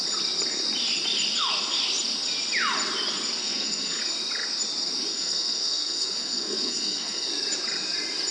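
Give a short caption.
Steady, high-pitched drone of calling insects. Over it, a few birds give quick downward-sweeping whistles.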